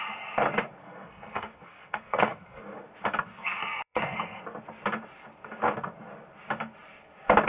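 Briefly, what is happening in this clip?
Sewer inspection camera's push cable being pulled back out of a cast iron drain line, giving irregular clicks, knocks and short scraping rubs.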